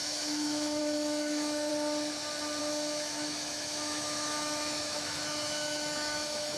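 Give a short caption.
CNC router spindle carving a relief pattern into a wooden door panel: a steady high-pitched whine over a constant hiss of cutting.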